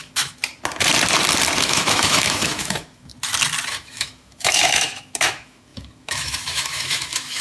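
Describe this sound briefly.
Kitchen handling sounds in stops and starts.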